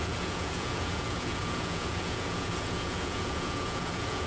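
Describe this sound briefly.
Cabin noise of the Atlanta airport Plane Train, a rubber-tired automated people mover, running at steady speed through its tunnel: an even rumble with a steady high whine over it.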